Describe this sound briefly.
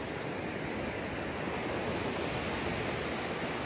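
Mediterranean Sea waves breaking on a beach.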